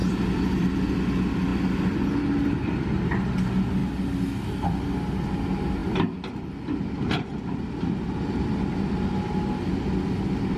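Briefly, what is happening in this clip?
Kobelco SK200 hydraulic excavator's diesel engine running steadily under load as the machine digs and swings through a gravel pile.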